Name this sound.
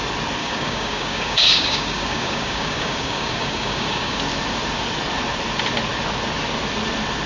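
room tone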